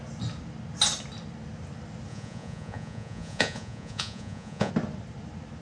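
A wooden spoon stirring sauce in a stainless steel pot, knocking against the pot's side about six times; the loudest knock comes about a second in, and several more follow close together near the end.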